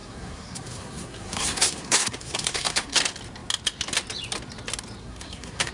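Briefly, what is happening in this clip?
Plastic parts of a Canon copier being handled and pulled by hand: irregular clicks, snaps and rattles of the cartridge and its housing, over a faint steady low hum.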